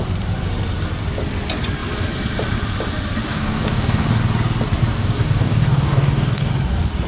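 Motor vehicle engine running close by over a steady low traffic rumble, swelling louder for a moment about five and a half seconds in, with a few faint clicks.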